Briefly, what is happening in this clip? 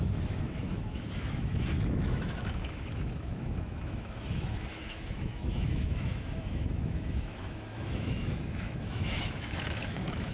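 Wind buffeting the microphone during a chairlift ride, a gusty low rumble throughout.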